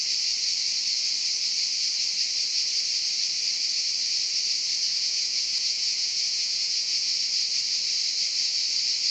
Вирпазар, Montenegro - Swamp near Virpazar
On my way to a camp near Virpazar, Montenegro, I stopped on the dusty road and listened to the sound of the swamp.